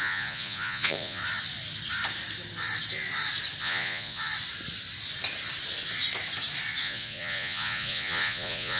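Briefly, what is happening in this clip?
Outdoor ambience of birds cawing over a steady high, evenly pulsing chirp of insects.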